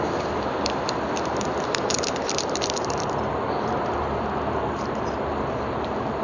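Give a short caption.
Crinkling of a small plastic packet as bonito flakes are shaken out.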